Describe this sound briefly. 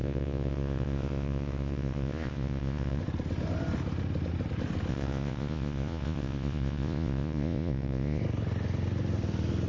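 A motor vehicle engine running.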